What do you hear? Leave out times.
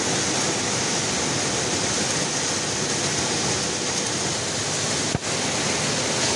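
Steady rushing, hissing din of a PE/PP plastic-flake sorting line at work, from the optical colour sorter and its feeders and conveyors.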